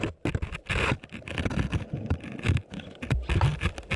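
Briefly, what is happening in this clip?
Muffled underwater sound through a GoPro's waterproof housing, with irregular knocks, clicks and scrapes of the housing against coral over a low rumble.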